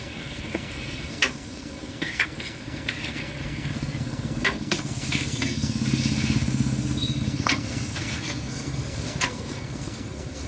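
Chicken and peppers sizzling in a wok as they are stir-fried, with a steel ladle clanking and scraping against the wok several times. A low steady rumble runs underneath and grows louder between about 3 and 8 seconds in.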